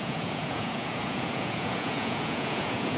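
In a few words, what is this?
rushing water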